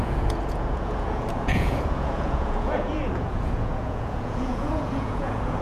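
Steady low background rumble of a fuel station forecourt with faint, distant voices, and a single sharp click a little under two seconds in.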